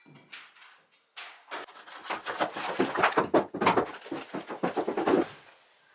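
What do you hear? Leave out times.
Woodworking on a timber beam.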